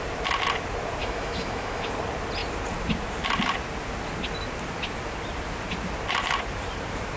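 Three short bursts of rapid camera shutter clicks, three or four clicks per burst, about three seconds apart, with faint scattered ticks between them.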